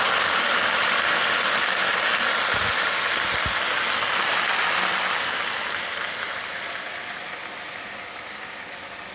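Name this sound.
sizzling wok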